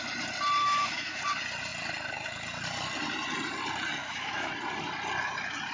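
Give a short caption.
Massey Ferguson tractor's diesel engine running steadily as it pulls and drives a round straw baler through the field.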